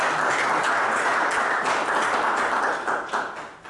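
Audience applauding, thinning to a few separate claps and dying away near the end.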